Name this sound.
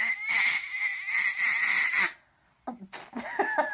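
baby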